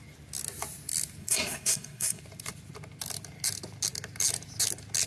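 Socket ratchet clicking in short, uneven strokes as a small screw is turned in, starting about half a second in.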